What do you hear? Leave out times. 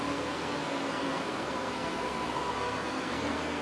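Zamboni ice resurfacer running steadily: an even engine hum over a wash of noise.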